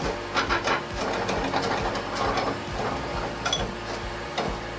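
Homemade steel vise worked by hand: the handwheel turns the lead screw and the sliding jaw moves, with irregular metal-on-metal scraping and clicking.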